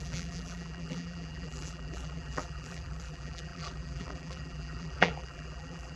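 Steady low electrical hum with scattered faint clicks, and one sharper, louder click a little past halfway.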